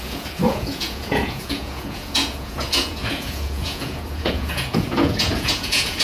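Pig grunting in short, scattered calls, with small clicks from handling.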